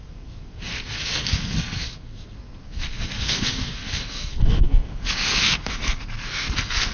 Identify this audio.
Paper Rubbing and Flipping
Sheets of paper sliding on each other. A few sounds of flipping through sheets of paper as well. Recorded on H1N Zoom
paper, paper-flip, paper-rub, paper-rubbing, paper-slide, paper-sliding, turning-pages